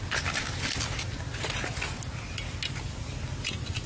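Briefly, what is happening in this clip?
Fresh green corn husks being stripped from the cob.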